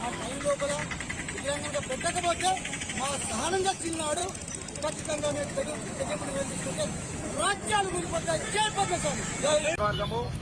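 Speech: a man talking to the camera in Telugu, with road traffic running steadily behind.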